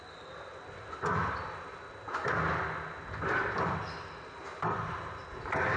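Squash ball being struck in a rally: sharp racket hits and thuds off the walls, each echoing in the hall. They start about a second in and come about once a second.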